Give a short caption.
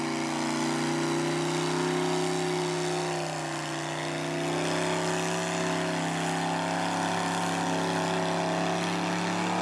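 Lifted Chevrolet mud truck's engine running hard as the truck churns through a mud bog pit.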